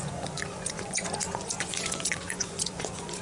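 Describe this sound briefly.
Close-miked chewing and mouth sounds of a person eating fruit malai, a soft creamy milk dessert, with frequent sharp lip smacks and clicks. A faint steady low hum runs underneath.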